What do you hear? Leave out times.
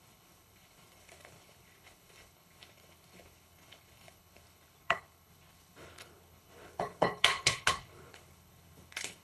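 Wire whisk beating egg into creamed butter in a glass bowl.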